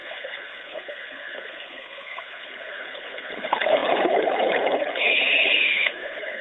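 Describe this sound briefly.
Scuba diver breathing through a regulator underwater.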